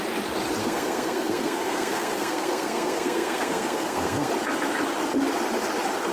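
Shallow rocky stream rushing steadily, with a couple of short gurgles about halfway through as a tuba is dipped into the water.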